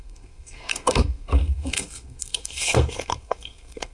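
Colour craft wire being handled and measured: a run of clicks, taps and short scraping rustles, loudest about a second in and again about three seconds in.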